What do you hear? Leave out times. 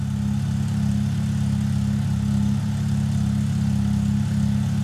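Ford Fiesta ST Mk6's 2.0-litre four-cylinder idling steadily on a cold start, through its newly fitted catalytic converter and exhaust mid-section.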